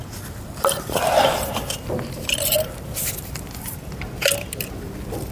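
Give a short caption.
Ignition coils of a VW 1.8T engine being pulled up out of the spark plug wells by hand.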